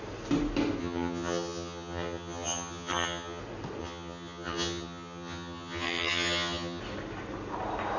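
Plastic bottles and a ceramic holder being picked up and set down on a marble vanity top: a few separate sharp knocks and clinks, then a longer rubbing hiss about five and a half seconds in.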